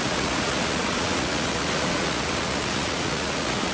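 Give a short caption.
Water rushing and churning through a dam spillway bay as a timber stop log is lifted out, a loud steady roar.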